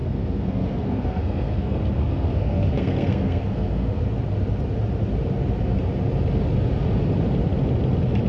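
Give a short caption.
Automatic car wash air-dryer blowers blowing over the truck, heard from inside the cab.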